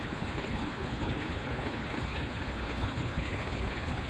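Steady rushing background noise, even in level, with no distinct events.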